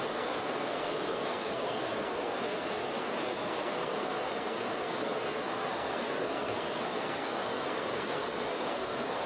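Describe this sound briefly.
Steady roar of a jet aircraft in flight, engine and rushing air, with faint high whining tones.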